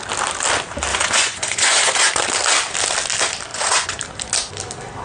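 Plastic packaging crinkling and rustling as hands pull open a clear zip-lock bag and tear into a black parts packet, irregular crackles that are loudest about one and a half to two and a half seconds in.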